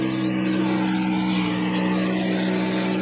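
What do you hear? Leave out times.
Vevor MX400 mini metal lathe running at a steady speed, its chuck spinning with a brass workpiece: a steady hum made of several even tones.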